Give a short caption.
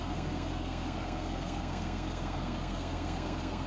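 Crawler rice combine harvester's diesel engine running steadily at idle.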